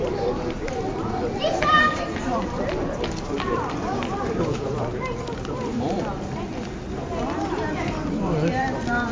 Gosposka ulica, Jurčičeva ulica, Maribor, Slovenia - corners for one minute
one minute for this corner - gosposka ulica and jurčičeva ulica